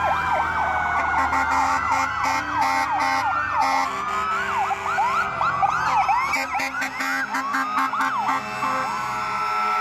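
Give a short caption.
Sirens of several fire trucks sounding at once, slow wails and fast yelps overlapping in rising and falling pitch.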